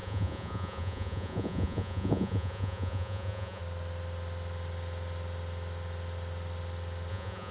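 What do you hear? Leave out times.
Caterpillar 277C compact track loader's diesel engine running steadily, with a steady whine over it and a few short beeps from a backup alarm.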